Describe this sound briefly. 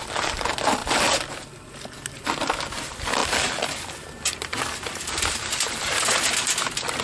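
Dry concrete mix poured from a paper sack into a steel drum with water in it: a continuous grainy hiss and crackle of sand and gravel pouring in, with the sack's paper rustling.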